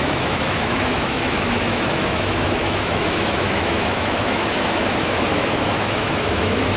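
Steady rush of the Neglinka underground river's water flowing through its vaulted collector tunnel, an even noise with no breaks.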